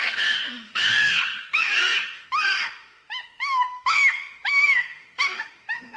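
Monkey screaming: a series of loud, high-pitched shrieks, long at first, then shorter calls that arch up and down in pitch and come more quickly from about three seconds in.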